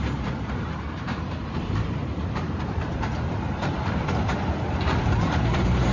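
Children's ride-on toy train running on its circular track at a fair: a steady low rumble with frequent short clicks from the wheels on the rails. The rumble grows louder near the end as the locomotive comes close.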